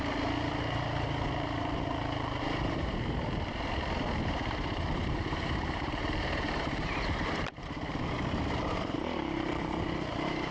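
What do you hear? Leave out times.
Off-road dirt bike engine running with the throttle opening and closing as it climbs a forest trail, picked up close by the rider's own action camera.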